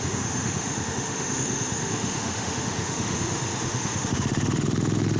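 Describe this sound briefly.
A vehicle engine idling close by.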